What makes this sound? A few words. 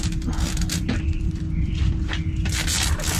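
bird, wire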